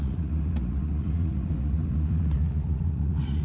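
1985 Oldsmobile Delta 88's engine idling steadily on its first run after months parked, with a single sharp click about half a second in.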